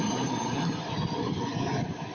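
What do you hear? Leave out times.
Small gas turbine of a radio-controlled model jet running.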